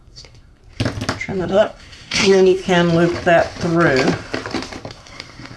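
A woman's voice sounding a few held, sung-sounding notes without clear words for about three seconds, starting a second in. Faint rustling of ribbon and cardstock being handled runs under it.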